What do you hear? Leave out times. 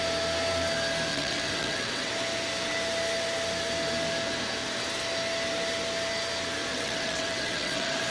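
Shark Rotator Lift-Away upright vacuum cleaner running steadily as it is pushed over carpet: an even rush of air with a constant whine.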